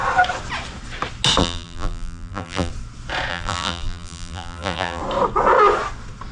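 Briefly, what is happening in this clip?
Squeegee rubbing and scraping over paint protection film, working the tack solution out to dry the film's edge, in short irregular strokes with scattered sharp clicks.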